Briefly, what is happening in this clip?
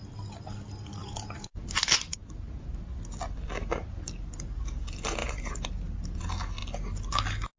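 Close-miked chewing and biting of sweets, chocolate and a hard candy: moist mouth clicks with crunchy bites.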